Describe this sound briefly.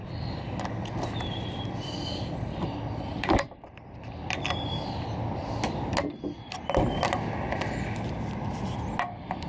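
Intermittent sharp clicks, clinks and knocks of metal parts and hand tools being handled while a reel push mower is taken apart or put back together.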